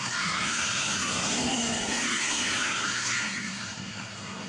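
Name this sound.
vehicle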